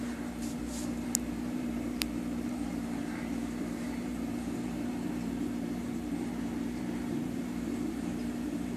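Steady electric hum of a reef aquarium's pumps running, with two sharp clicks about a second and a half and two seconds in.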